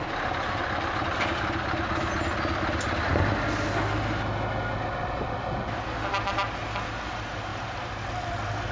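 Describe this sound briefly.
Heavy diesel trucks running as they pass slowly in convoy, a steady low engine drone throughout.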